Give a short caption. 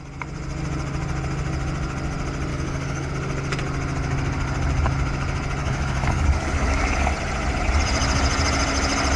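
Robinson R44 helicopter heard from inside the cabin, its engine and rotors giving a steady drone.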